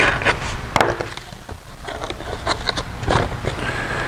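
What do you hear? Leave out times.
Utility razor knife scraping and slicing through a stack of white gauge sheet on a wooden bench, in quick repeated strokes.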